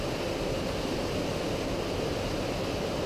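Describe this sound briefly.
Fast mountain river water, the Breitach, rushing over rocks through a gorge: a steady, even rush.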